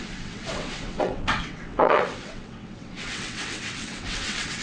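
Cloth rubbing saddle oil into a wooden catapult frame: a steady soft scrubbing, broken by a few louder scuffs of handling, the loudest about two seconds in.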